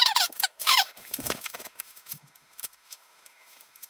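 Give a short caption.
Gloved hands working on a metal lathe headstock.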